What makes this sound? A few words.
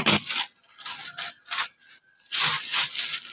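paper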